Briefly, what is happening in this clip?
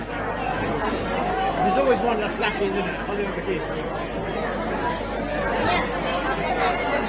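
Many people talking at once in a large hall: a steady hubbub of overlapping conversation with no one voice standing out.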